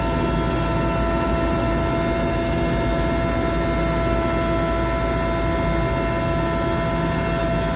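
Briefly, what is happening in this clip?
Loud, steady helicopter cabin noise heard from inside a multi-seat transport helicopter: a deep rotor and engine drone with several steady turbine whines above it, as the helicopter lifts off from its pad and climbs away.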